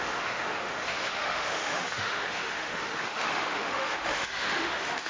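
Ice hockey play: skates scraping across the ice, with several sharp clacks of sticks and puck scattered through, over steady arena noise.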